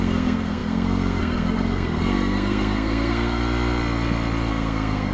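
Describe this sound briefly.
2017 Honda CRF250R's single-cylinder four-stroke engine running under load on an off-road trail, its pitch repeatedly rising and falling with throttle and gear changes.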